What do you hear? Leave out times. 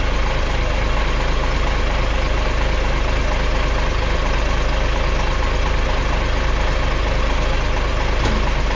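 Cummins L10 turbocharged straight-six diesel in a Leyland Tiger bus.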